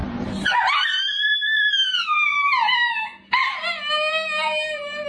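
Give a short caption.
Husky howling in two long drawn-out calls.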